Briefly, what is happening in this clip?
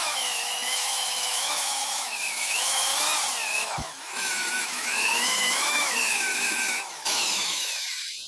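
Electric drill spinning a sanding disc on a backing pad against the cut ends of pine boards: a wavering motor whine over the rasp of abrasive on wood.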